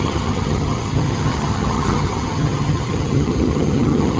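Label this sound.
ocean waves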